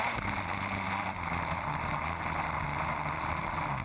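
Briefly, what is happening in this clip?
Midnight Miss race boat's engine running hard at speed, under the steady rush of water spray thrown off behind the boat.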